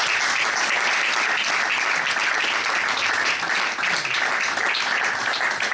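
Audience applauding, a dense, even clapping that thins out near the end.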